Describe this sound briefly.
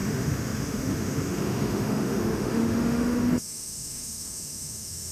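Summer cicadas buzzing steadily in the trees.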